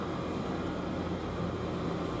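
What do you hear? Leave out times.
Heavy diesel trucks passing one after another at low speed, engines running under load with road noise.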